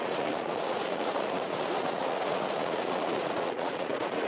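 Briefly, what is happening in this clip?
Strong wind buffeting the camera microphone: a steady, loud rushing noise with a dense crackle of small clicks, over surf.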